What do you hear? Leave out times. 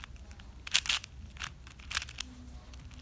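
4x4 speed cube's plastic layers clicking as they are turned through the PLL parity algorithm: about a dozen sharp turns at an uneven pace.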